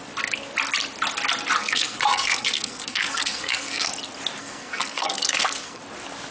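Water splashing and sloshing in a plastic tub as a hand moves through it, in quick irregular splashes that stop about five and a half seconds in.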